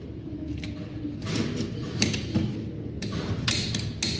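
Screwdriver tip clicking and scraping on the solder joints of a computer power supply board while shorting the large primary capacitors to discharge them. The clicks come irregularly and grow louder and more frequent from about halfway.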